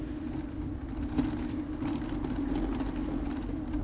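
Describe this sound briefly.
Ride noise picked up by a GoPro on a moving bicycle: wind rumbling over the microphone and tyre and road noise under a steady hum, with small rattles.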